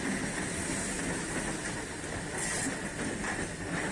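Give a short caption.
ER2R electric multiple unit rolling past, its wheels clattering over the rail joints in a run of irregular clicks. The sound fades steadily as the train draws away down the track.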